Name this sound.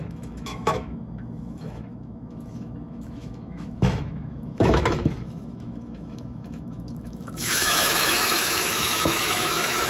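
frying chicken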